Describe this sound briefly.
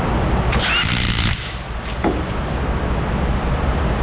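Cordless right-angle power tool running in about seven short bursts, driving the bolts that fasten the CV axle flange to the front differential. A steady low hum sits underneath.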